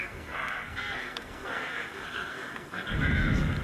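Crows cawing repeatedly, a harsh call about every half second. A low rumble rises under them about three seconds in.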